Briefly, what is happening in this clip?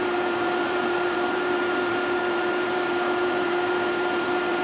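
Steady machine hum: a low tone with two higher tones above it, over a faint hiss.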